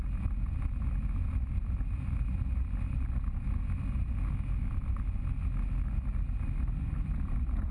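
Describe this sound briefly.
Off-road vehicle engine running steadily under way, a continuous low rumble with no clear revving.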